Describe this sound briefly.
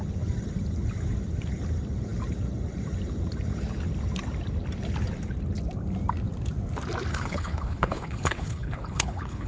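Steady low rumble of wind and water lapping against a rock breakwater.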